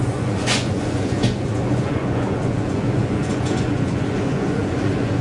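Upgraded 1985 KONE inclined elevator car travelling along its sloping shaft: a steady running hum with a few short clicks and rattles.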